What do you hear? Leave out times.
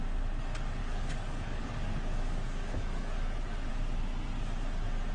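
Cabin sound of a Mahindra Thar diesel automatic creeping down a rough dirt slope under hill descent control, with no throttle input: a steady low rumble of engine and tyres on the rough track.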